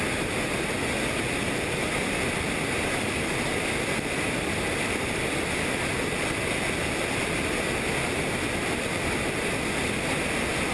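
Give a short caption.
Helicopter in flight, heard from on board: a loud, steady rush of rotor, engine and wind noise that stays even throughout.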